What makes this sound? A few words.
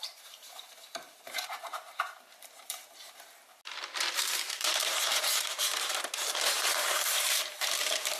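parchment paper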